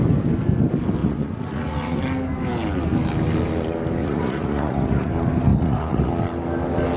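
Rally car engine running hard at speed, its note dropping in pitch about two seconds in as it passes, then holding steady.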